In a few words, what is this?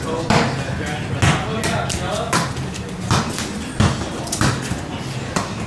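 ball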